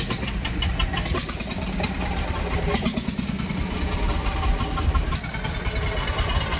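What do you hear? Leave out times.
Vintage Landini tractor engines idling with a steady, rhythmic beat.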